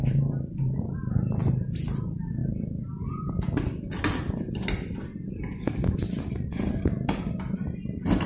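A cat rubbing against the phone, its fur brushing and scraping the microphone in repeated sharp rustles over a low steady rumble.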